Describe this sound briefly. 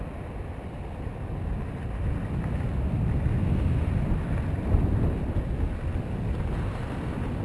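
Wind rushing over the microphone while skiing downhill, with the scraping hiss of skis carving turns on firm groomed snow.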